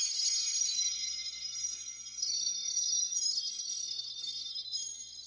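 A shimmering run of high chimes: notes struck one after another, each ringing on under the next, louder at the first strikes and fading, then cut off abruptly near the end.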